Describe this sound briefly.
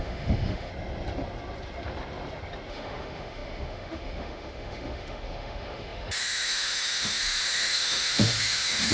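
A narrow-gauge diesel locomotive rumbling low as it hauls wagons past.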